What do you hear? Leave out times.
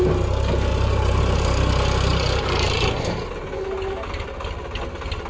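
Heavy diesel engine running under load, revving up and easing off in waves.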